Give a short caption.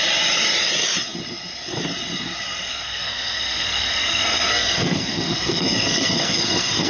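Homemade vertical single-cylinder steam engine (3-inch bore, 4-inch stroke) running on live steam.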